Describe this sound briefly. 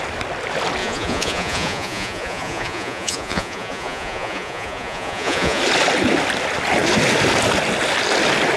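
Wading boots splashing through shallow running river water in a series of swells, over the steady rush of the river, with a few sharp clicks scattered through it.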